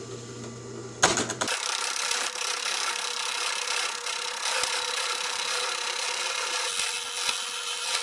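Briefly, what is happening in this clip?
Drill press spinning a wooden blank while a chisel cuts into it as a makeshift lathe: a steady scraping hiss of the cutting over the motor's hum.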